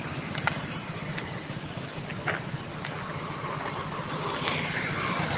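Road traffic: a motor vehicle running over a steady low hum. Near the end it grows louder with a falling pitch as it passes. A few faint clicks.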